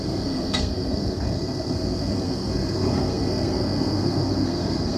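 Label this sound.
drilling rig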